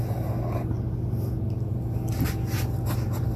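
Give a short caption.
Hand-sewing the toe seam of a Red Wing moc-toe leather boot: scattered scratchy pulls of thread and needle drawn through the leather, with a light knock a couple of times, over a steady low hum.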